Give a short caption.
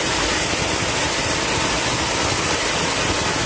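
Sawmill band saw running and cutting lengthwise through a long, dry, hard timber: a steady, loud sawing noise over the machine's running.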